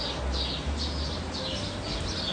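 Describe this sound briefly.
Indian runner ducklings peeping.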